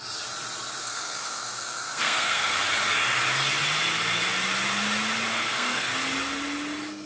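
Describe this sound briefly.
Dual-stage Tesla turbine run on compressed air: a loud hiss of air.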